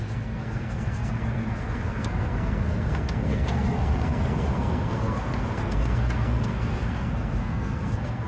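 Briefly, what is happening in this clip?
Scrubbing of dirty, foam-soaked engine-bay parts by hand, a run of short scratchy strokes and clicks over a steady low hum.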